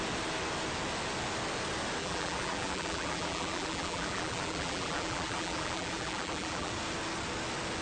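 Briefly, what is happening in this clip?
Steady rush of wind noise on a sport motorcycle's onboard microphone at very high speed, with a faint steady engine note underneath.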